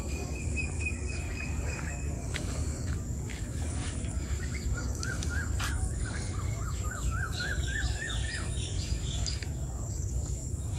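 Birds calling in farmland. A held high note comes first, then two runs of short rising chirps at about four or five notes a second through the middle, over a steady high-pitched drone and a low rumble.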